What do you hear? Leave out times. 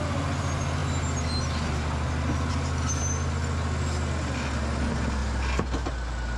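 Caterpillar D7G crawler dozer's six-cylinder diesel engine running hard under load as the blade pushes rock and dirt. The engine note sags and recovers several times, with scattered clatter of rock and steel tracks.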